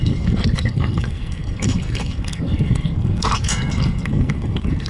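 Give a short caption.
Water sloshing and splashing in a metal basin as hands rub and squeeze raw squid, with wet squelches and drips.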